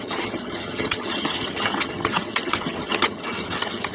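Black plastic bubble-wrap packaging being pulled and torn open by hand: irregular crinkling with sharp crackles and snaps, the loudest near the end.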